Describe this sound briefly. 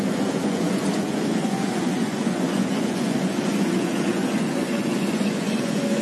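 Steady low rumble of road traffic, car engines and tyres, with no single vehicle standing out.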